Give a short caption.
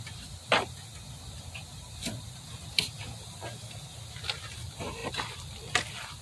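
Irregular metallic clicks and knocks of a socket wrench working the mounting bolts of a replacement alternator on a Chevy 5.3 LS engine.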